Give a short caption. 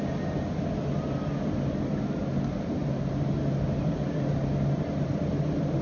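A steady low mechanical hum that holds an even pitch and level throughout.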